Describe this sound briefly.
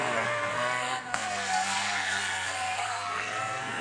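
Auto-rickshaw engines revving hard, their pitch rising and falling over and over as the throttle is worked.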